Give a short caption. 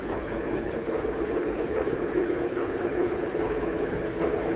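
Lionel model train running on its track: a steady rolling rumble with a constant hum from the locomotive.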